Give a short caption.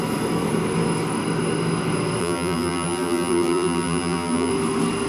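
Rousselet Robatel DRC 50 vertical-axis decanter centrifuge, belt-driven by an inverter-fed explosion-proof electric motor, spinning up on a slow drive ramp toward about 700 RPM: a steady machine hum with a whine that rises slowly in pitch.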